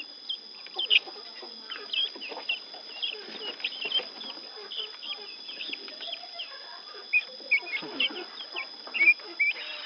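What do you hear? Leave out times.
A flock of young helmeted guinea fowl (keets) calling.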